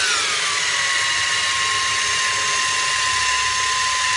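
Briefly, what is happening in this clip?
Cordless drill running steadily as it bores a hole through a small piece of dry, weathered timber held in a vice. Its whine steps up and down in pitch several times as the load changes.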